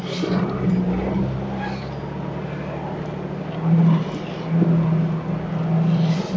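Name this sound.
jeep engine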